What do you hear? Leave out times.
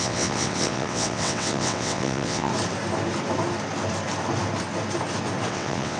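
Steel wool scourer scrubbing a burnt stainless steel teapot lid in rapid, repeated rubbing strokes, scouring off the burnt-on residue.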